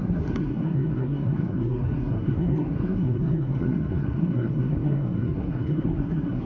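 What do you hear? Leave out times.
Steady cabin roar of a Boeing 737 jet airliner's engines and airflow, heard from a window seat during descent. A faint steady high whine rides on top of the roar.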